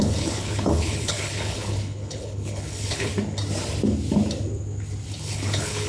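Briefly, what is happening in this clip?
Hand kneading stiff maida dough in a stainless steel bowl: faint rustling and squishing of crumbly flour and ghee, with a few soft knocks of the hand against the bowl.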